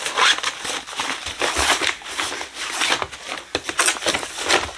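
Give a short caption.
Rustling and crinkling of a fabric makeup travel bag being handled and pushed into the back of a drawer of makeup, with many small clicks and knocks scattered throughout.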